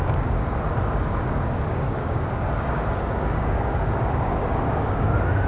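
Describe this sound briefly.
Boeing 737-800's CFM56-7B turbofan engines spooling up for takeoff: a steady low rumble.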